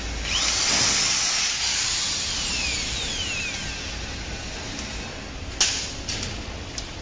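Handheld power drill whining as it bores into the edge of an aluminium composite panel, spinning up about half a second in and then winding down. Then a hand rivet gun is squeezed, with a sharp snap about five and a half seconds in as the pop rivet's mandrel breaks off.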